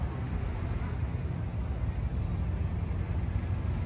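Steady low rumble of car engines and exhaust from slow-moving cars, with no single pass or rev standing out.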